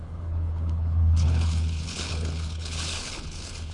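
A low steady hum that swells about a second in, with a soft hiss joining at about one and a half seconds.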